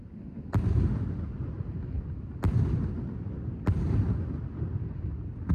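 Fireworks show: aerial firework shells bursting in a series of loud, sharp bangs spaced one to two seconds apart, each followed by a low rolling rumble that dies away.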